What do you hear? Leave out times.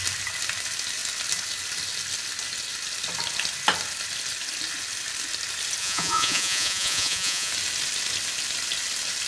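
Chopped green chilli and garlic sizzling in hot mustard oil with cumin seeds, a steady crackling hiss, stirred with a spatula.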